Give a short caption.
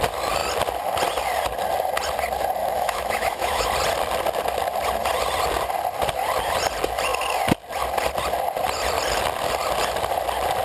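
RC racing buggy driving laps on a dirt track, heard from a camera mounted on the car: a steady drivetrain and tyre racket that drops out abruptly a few times.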